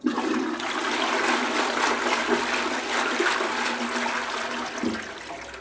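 Toilet flushing with a hand held down in the bowl: the water rushes in suddenly about half a second in, then dies away slowly near the end.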